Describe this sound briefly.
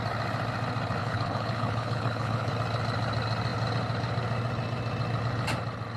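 Scania V8 diesel engine of a hot-rod pickup running steadily at idle through its open exhaust stack.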